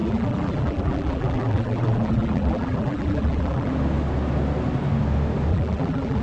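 A motor vehicle or vessel under way: a steady low engine drone under a constant rushing noise.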